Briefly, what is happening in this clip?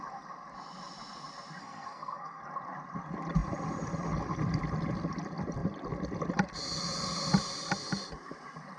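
A scuba diver breathing through a regulator underwater.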